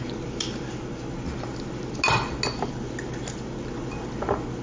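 Metal spoons clinking against a bowl and dishes: a few scattered clinks, the loudest about two seconds in.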